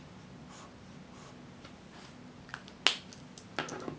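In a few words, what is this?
pen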